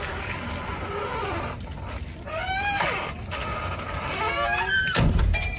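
Cab door of a JCB 3DX backhoe loader: the door hinges squeak twice as the door swings, then the door shuts with a loud thud about five seconds in.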